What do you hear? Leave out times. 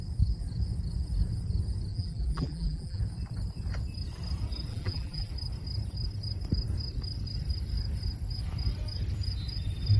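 Insects chirping in the grass: a steady, evenly spaced high-pitched chirp that keeps up without a break, over a faint low rumble.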